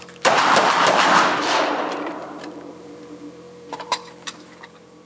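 Three rapid shots from a Glock pistol, fired within about half a second, one at each of three targets at close range. The reports ring out and fade over about two seconds.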